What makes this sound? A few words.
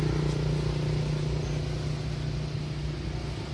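engine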